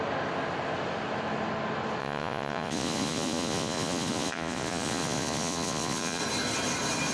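CNC band saw running, its blade cutting a solid wood block for a curved chair back: a steady, loud machine noise that turns brighter a little over a third of the way in, with one sharp click near the middle.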